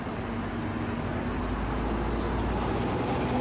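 Road traffic: cars passing close by, a steady engine hum over road noise.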